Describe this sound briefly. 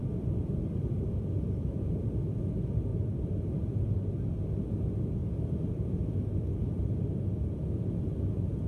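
Steady low roar inside the cabin of a Sukhoi Superjet 100 climbing after takeoff: engine and airflow noise from its two PowerJet SaM146 turbofans, even and unchanging.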